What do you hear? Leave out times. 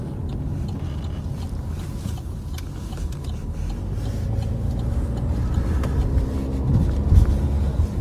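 Car cabin noise while driving: a steady low rumble of engine and tyres heard from inside the car, with a few brief louder bumps.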